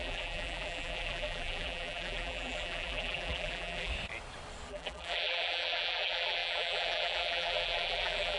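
Steady hiss of an open air-traffic-control radio channel, then, about five seconds in, a sudden switch to the much louder, steady running noise of a Wings Air ATR turboprop airliner's engines and propellers on the runway, slowly fading.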